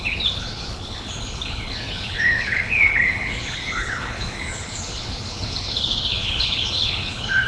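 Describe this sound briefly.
Several songbirds singing at once, a continuous run of overlapping chirps and warbling phrases, over a faint low rumble.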